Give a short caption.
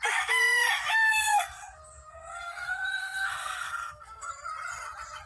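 Chickens clucking.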